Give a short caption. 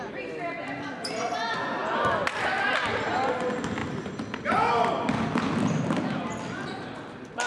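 A basketball bouncing on a hardwood gym floor amid voices of players and spectators, in a large, echoing gym.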